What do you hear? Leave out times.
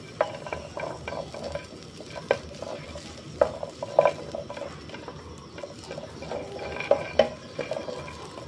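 Spatula stirring whole shallots, garlic cloves and star anise around a non-stick frying pan, with irregular clicks and knocks as the spatula and the pieces hit the pan.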